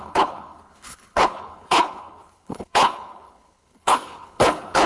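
Hammer driving nails into the joined wooden side planks of a boat's hull: eight sharp, loud strikes, loosely paired, each ringing briefly in the boards.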